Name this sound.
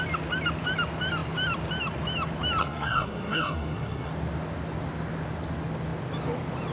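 bird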